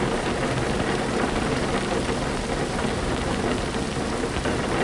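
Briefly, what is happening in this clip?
Steady rain pattering on a window pane.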